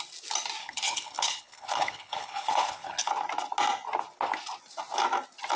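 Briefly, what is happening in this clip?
Irregular clicks, taps and scrapes of a soldering iron tip working the solder joints on the back of a computer motherboard, with the board knocking and shifting on the bench, while capacitors are desoldered.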